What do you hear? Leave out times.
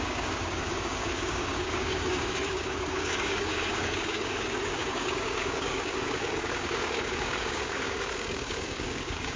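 Junkers Ju 52's three radial piston engines running steadily as the aircraft taxis.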